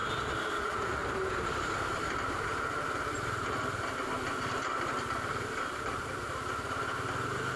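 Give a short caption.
Bajaj Dominar 400 single-cylinder motorcycle riding at a steady pace.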